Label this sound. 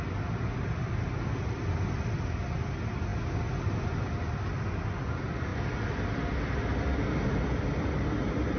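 blower dryer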